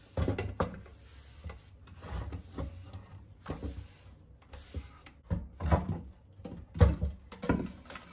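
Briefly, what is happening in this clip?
A wooden bird feeder with wire mesh screens being handled and scrubbed in a stainless steel sink.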